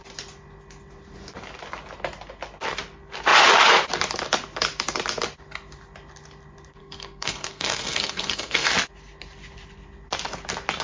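Grocery packaging handled up close: a cardboard box, plastic tubs and a soft plastic wet-wipes pack rustling, crinkling and clacking in the hands. It comes in three spells, loudest about three and a half seconds in.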